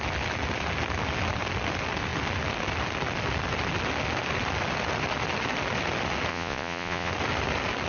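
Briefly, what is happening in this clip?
Steady rain falling on foliage, an even hiss that carries on without a break.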